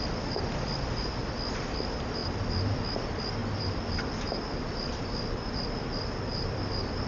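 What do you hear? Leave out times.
Crickets chirring steadily, a continuous high trill with a slight pulse over a faint low hum.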